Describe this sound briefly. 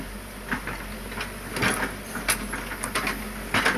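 Diesel engines of a Cat 312C excavator and a small crawler bulldozer running steadily while they work dirt, with irregular sharp clanks and knocks of steel and rock.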